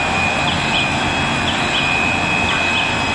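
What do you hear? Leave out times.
Cast stretch film production line running: a steady mechanical hum and rush of its motors and winding rollers.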